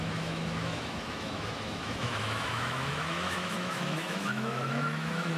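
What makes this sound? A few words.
race car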